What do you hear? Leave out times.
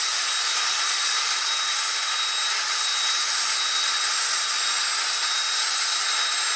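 Steady high whine over a hiss from turbine machinery running at a parked C-5M Super Galaxy.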